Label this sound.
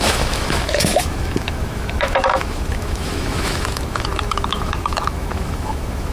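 handling sounds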